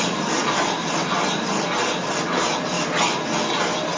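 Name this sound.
spoon scraping pan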